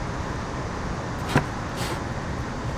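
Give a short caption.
Raw pork being handled in a stainless-steel tub of marinade and pan, giving a handful of short, sharp clacks and knocks against the metal.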